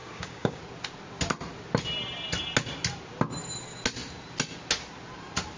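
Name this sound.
butcher's knife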